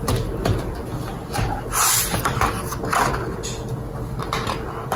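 A hardcover picture book being opened and its pages turned: soft paper rustles and light taps, with the loudest swish about two seconds in and another at about three seconds.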